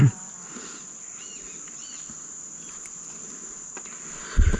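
Steady high-pitched drone of insects, with a few faint short chirps over it. A brief loud sound right at the start, and low knocks and rumbling from about four and a half seconds in.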